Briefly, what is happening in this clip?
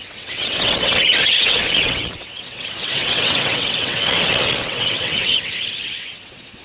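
A large flock of budgerigars chattering and twittering continuously in a dense high warble.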